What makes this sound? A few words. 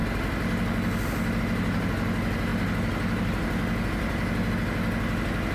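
motorcycle engine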